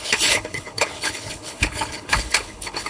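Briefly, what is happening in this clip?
Rubbing and scraping handling noises with scattered clicks and knocks, as hoses and fittings are handled against the underside of a caravan.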